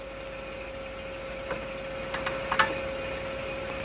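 A faint steady hum on one mid-pitched tone over a background hiss, with a few soft ticks in the middle.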